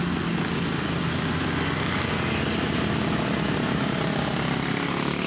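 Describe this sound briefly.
Vehicle engines pulling round a hairpin bend.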